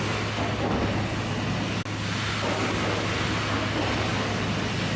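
Butterley low-pressure condensing beam engine running slowly: a steady mechanical rushing noise over a constant low hum, rising and falling every few seconds.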